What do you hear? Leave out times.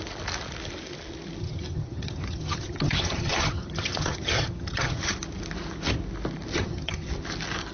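A large mass of soft slime squeezed, kneaded and stretched by hand, giving irregular sticky clicks, pops and crackles as it folds and pulls apart.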